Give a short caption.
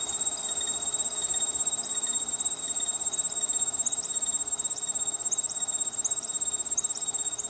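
Indexable corner-rounding radius cutter milling stainless steel at slow speed and light feed. A steady high whine.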